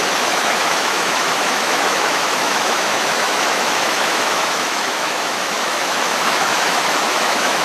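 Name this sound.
waterfall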